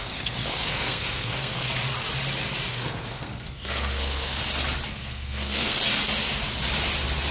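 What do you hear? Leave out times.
Metallic transfer foil sheets crackling and rustling as they are pressed onto a wall and the backing is peeled away.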